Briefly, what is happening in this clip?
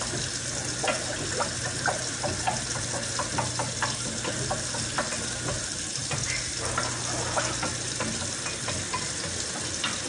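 Metal spoon stirring a drink in a glass container, with irregular light clinks against the glass, over a steady low hum.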